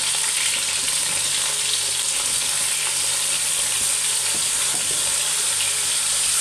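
Hot oil with fenugreek seeds sizzling steadily in a pan as chopped eggplant goes in and starts to fry.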